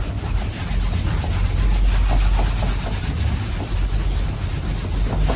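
A handheld whiteboard eraser rubbing across a whiteboard in soft, quick back-and-forth strokes, wiping off marker writing.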